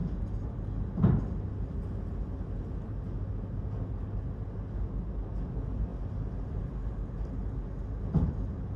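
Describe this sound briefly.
Steady low rumble of a car ferry's engines during docking, with three heavy clunks.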